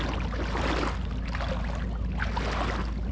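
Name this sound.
wading footsteps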